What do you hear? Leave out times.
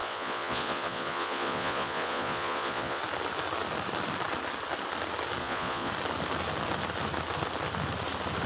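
Steady rain falling, a dense even hiss with many small drop ticks.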